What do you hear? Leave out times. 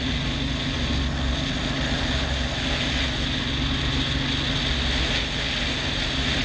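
Helicopter engine and rotor running loud and steady through take-off and climb, heard from a camera mounted outside the aircraft. Under the drone is a pulsing low rotor beat.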